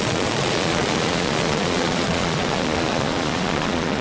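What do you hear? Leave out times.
Su-25 attack jet's twin turbojet engines at high power as it accelerates down the runway: a loud, steady roar of jet noise.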